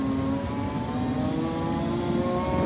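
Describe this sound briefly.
Forklift driving and lifting pallets, its motor note rising and falling in pitch with the moves.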